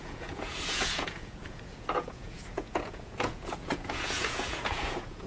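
Hands moving and turning a plastic thermal label printer on a wooden bench: rubbing and scraping, with several sharp clicks, the loudest near the end.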